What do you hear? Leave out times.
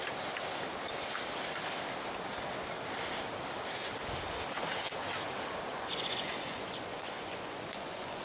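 Scattered small clicks and rustles of a pistol crossbow being handled while its bow string is fitted.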